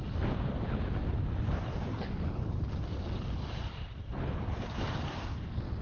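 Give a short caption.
Wind buffeting an action camera's microphone as a skier descends at about 40 km/h, under the hiss and scrape of skis carving on groomed snow.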